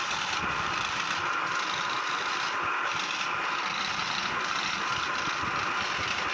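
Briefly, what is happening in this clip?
A steady mechanical running noise at an even level, with a few faint, short scrapes of a steel chisel cutting into wood.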